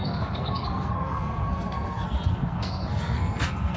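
Steady outdoor background noise with one long, faint, high scream from people far off, starting about a second in.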